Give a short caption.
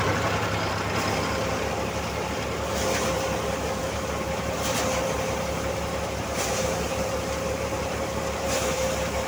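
HMT 4922 tractor's diesel engine running steadily with a Prachi axial-flow paddy thresher working alongside it: a fast, even engine chug under a steady hum.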